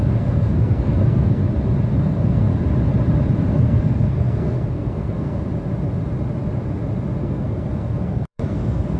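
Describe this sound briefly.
Steady in-cabin noise of an Embraer 175 airliner in flight: the low rush of airflow and its turbofan engines.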